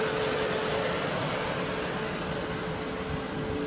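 South Western Railway Desiro electric multiple unit running past and away along the platform: steady rumble of wheels on rails with a steady, even whine from its traction equipment, slowly getting quieter.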